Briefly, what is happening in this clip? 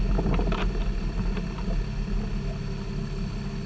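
Ultralight trike's pusher-propeller engine running at low throttle while it rolls over grass.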